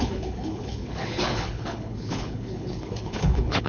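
Commercial kitchen background noise: a steady low hum with scattered light clatter, and a few sharp knocks about three and a half seconds in.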